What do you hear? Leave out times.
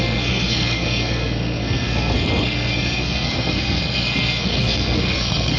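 Volvo EW55B wheeled excavator's diesel engine running steadily as the machine drives and turns on its wheels, with a thin high whine over the engine note.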